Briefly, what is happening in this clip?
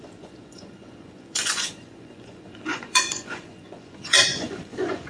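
A fork clinking and scraping against a dinner plate in a few scattered short knocks.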